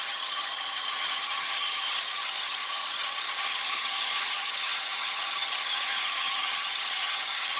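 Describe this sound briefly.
Battery-powered walking robot toy's small motor and plastic gears whirring and ratcheting steadily as it walks.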